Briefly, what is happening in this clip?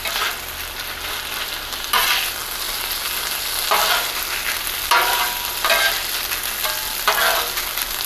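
Steel spatulas scraping and tapping irregularly on a flat-top griddle as they turn and chop sliced steak, peppers and onions into melting provolone. Under them, the steady sizzle of the meat frying on the hot steel.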